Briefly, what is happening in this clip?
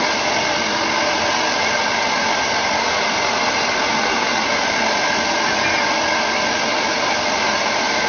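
Handheld hair dryer running steadily, a constant rush of air with a steady motor whine, as it dries a wet cat's fur.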